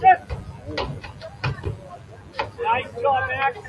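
Distant voices calling out during a soccer match, with several sharp knocks in between, typical of a ball being kicked.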